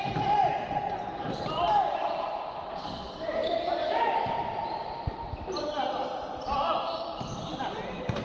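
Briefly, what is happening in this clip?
Indoor basketball game: a ball bouncing on the court amid players and spectators calling and shouting, with no clear words, all echoing in a large gym hall.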